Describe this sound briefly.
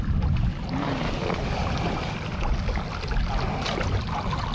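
Shallow water sloshing and a woven plastic sack rustling as it is opened and dipped into the water.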